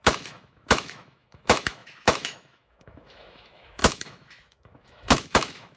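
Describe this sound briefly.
AR-style semi-automatic rifle fired in a long, rapid string of loud shots, mostly in quick pairs and small groups.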